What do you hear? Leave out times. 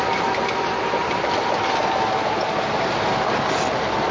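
Shantui crawler bulldozer working, its diesel engine running under load with the clatter of its steel tracks, and a steady high whine running through it.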